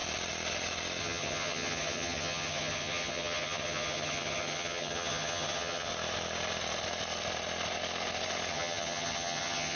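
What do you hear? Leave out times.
Small O.S. FS-26S model engine in a 1/12-scale live-diesel locomotive running at a steady speed while the loco drives along the track, with a steady high whine over it.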